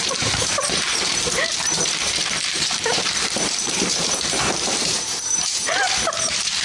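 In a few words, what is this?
dog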